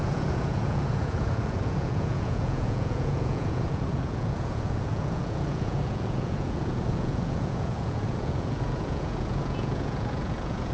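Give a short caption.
Steady road traffic: motor scooters and cars running past on a busy road.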